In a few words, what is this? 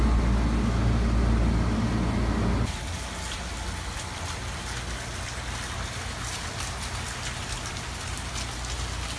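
fountain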